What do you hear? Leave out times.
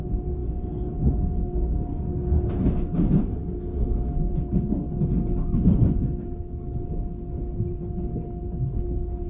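Long Island Rail Road electric commuter train running at speed, heard from inside the passenger car: a steady low rumble with scattered clicks of the wheels over the rails.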